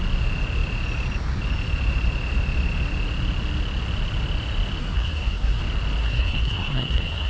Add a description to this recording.
Frogs calling, Sony PCM D50 + Soundman OKM II